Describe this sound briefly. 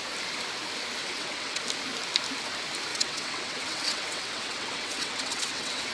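Knife cutting raw pork on a palm leaf: scattered short sharp clicks and taps of the blade.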